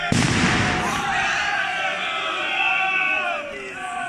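A single loud bang about a third of a second in, with a short ringing decay, over a group of voices shouting that carries on afterwards.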